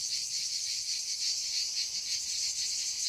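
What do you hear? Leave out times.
A dense, steady insect chorus.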